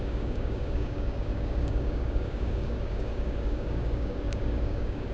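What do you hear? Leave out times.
Steady hum of running machinery, a constant low rumble with several held tones.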